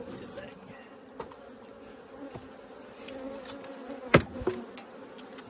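A package of Carniolan honeybees buzzing in a steady, wavering hum from the opened wooden package box. A sharp knock about two-thirds of the way through, the loudest sound, as the stuck queen cage is pried at.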